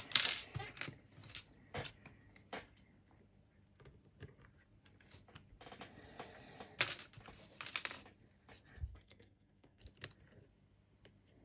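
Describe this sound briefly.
Scattered small metallic clicks and scrapes of lock picks and a tension wrench working inside a pin-tumbler lock cylinder.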